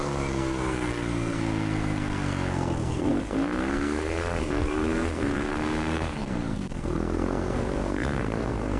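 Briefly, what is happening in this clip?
Yamaha dirt bike engine revving up and falling back again and again as it pulls through the gears.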